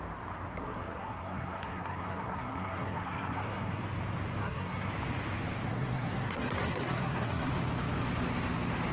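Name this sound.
car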